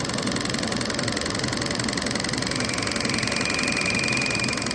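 Milling machine spindle running a boring head in facing mode, with a rapid, even mechanical clatter from the head's feed while the tool faces off a bronze bush. A thin high whine comes in about halfway and fades near the end.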